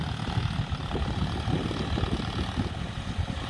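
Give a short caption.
Farm tractor diesel engines working a muddy field, growing steadily louder as a tractor with a front dozer blade drives up close.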